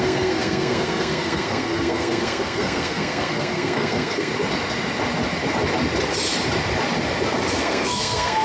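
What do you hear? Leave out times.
Electric commuter train running slowly alongside the platform.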